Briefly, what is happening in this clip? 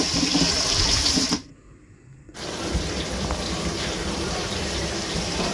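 Tomatoes and onions sizzling in oil in an aluminium karahi, with a spatula clicking and scraping against the pan.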